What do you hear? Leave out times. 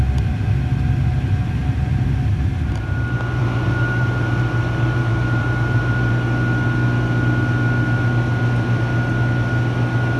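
Cabin noise of a Rolls-Royce-powered Boeing 747-400 climbing after takeoff: loud, steady engine and airflow drone from beside the wing.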